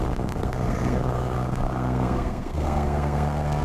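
Sport motorcycle engine running at steady revs at road speed, heard from the rider's seat. About two and a half seconds in the note breaks briefly, then settles again at a different pitch.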